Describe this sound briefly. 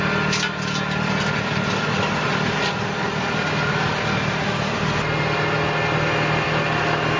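Tractor engine running steadily while it drives a snowblower clearing snow, in several spliced clips, with abrupt jumps in pitch and level at each cut. The longest stretch.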